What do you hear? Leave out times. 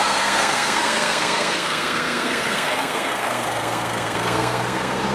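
A steady stream of heavy highway traffic passing close by: diesel trucks, road trains among them, and cars, with engine noise and tyre roar.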